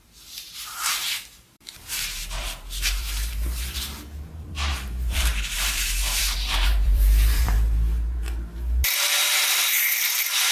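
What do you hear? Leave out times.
Angle grinder working the steel axe head with an abrasive disc.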